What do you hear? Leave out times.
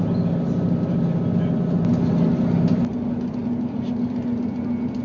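Cabin sound of a diesel railcar under way: a steady running drone with a low engine hum and scattered sharp clicks.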